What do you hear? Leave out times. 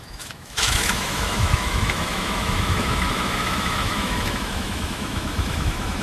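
Scattered clicks and knocks of handling.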